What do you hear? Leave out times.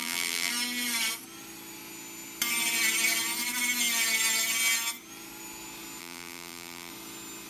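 Dremel rotary tool running with a steady high whine and grinding into an aluminium AR-15 handguard clamp. The sound turns loud and harsh during long stretches of cutting and eases back to the tool's plain whine between them, several times.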